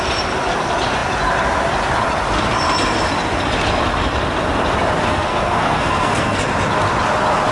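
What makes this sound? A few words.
background noise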